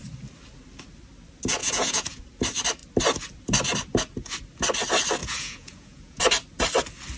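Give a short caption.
Felt-tip pen writing on paper.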